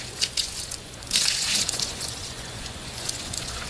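Water poured from a plastic container over a man's head, splashing loudly onto his suit about one and a half seconds in, then pattering and dripping.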